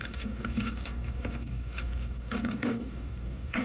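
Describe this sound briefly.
Folded business cards being slid and worked along the adhesive seam of a phone's glass back cover, giving scattered soft scrapes, rustles and small clicks of card and glass being handled. A low steady hum runs underneath.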